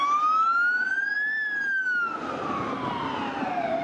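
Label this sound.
ambulance siren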